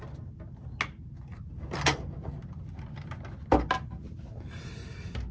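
Sharp plastic clicks and knocks from handling and prying at a Roborock S50 robot vacuum's plastic housing, four of them, then a brief rubbing scrape near the end.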